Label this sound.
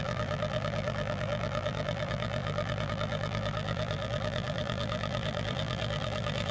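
tractor engine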